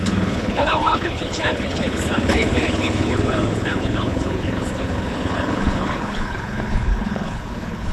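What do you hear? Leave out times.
A car's engine running as it rolls slowly by, with people's voices in the background.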